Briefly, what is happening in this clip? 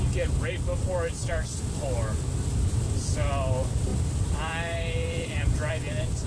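Car running along a wet road, heard inside the cabin: a steady engine and tyre rumble with the hiss of tyres on wet pavement.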